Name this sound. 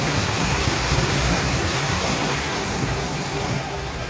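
car wash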